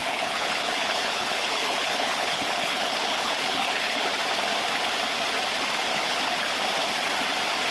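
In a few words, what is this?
running water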